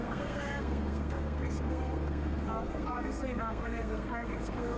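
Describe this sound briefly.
A woman talking inside a car, over the steady low hum of the car's engine and road noise in the cabin.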